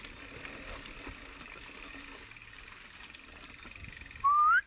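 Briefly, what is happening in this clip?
Mountain bike rolling down a dirt trail, with steady tyre noise and rattle over roots and rocks.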